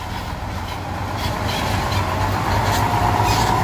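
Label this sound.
dump truck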